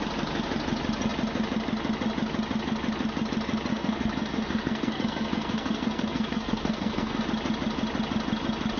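Slow-speed Listeroid single-cylinder diesel engine driving a generator, running steadily with an even, regular beat. It is running on a crude-oil and kerosene fuel mix and sounds no different from its run on normal diesel.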